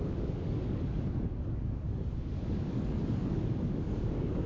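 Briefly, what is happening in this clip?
Airflow buffeting the microphone of a camera on a tandem paraglider in flight: a heavy, steady wind rush without a break.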